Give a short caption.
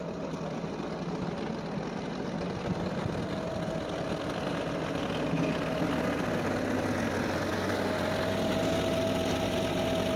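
Ford 5610S tractor's four-cylinder diesel engine running under load as it drags a box blade through gravel, with the scrape of the gravel under it. It grows louder as the tractor approaches.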